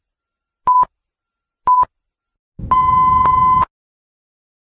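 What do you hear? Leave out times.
Film-leader countdown beeps.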